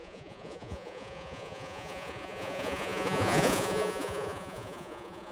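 Small ride-on toy sports car driving up and passing close by. Its tyre and motor noise swell to a peak about three and a half seconds in, with a faint whine that slides lower in pitch as it goes past, then eases off.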